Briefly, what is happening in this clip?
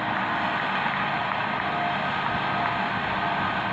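Aebi TT270 slope tractor running steadily under load while its Alamo flail mower cuts tall grass.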